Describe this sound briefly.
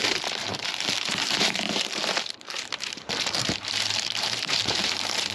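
Reflective foil bubble insulation crinkling and crackling as it is handled and cut with scissors, in a rapid irregular run of sharp rustles.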